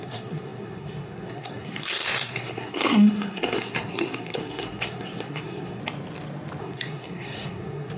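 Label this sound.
cracker crunch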